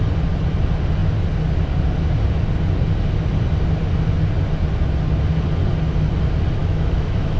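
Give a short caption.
Steady cockpit noise of an Airbus A320 waiting on the ground, its engines at idle, a constant low hum with an even hiss above it.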